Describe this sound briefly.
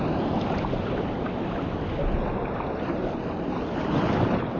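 Waves surging and washing around rocks.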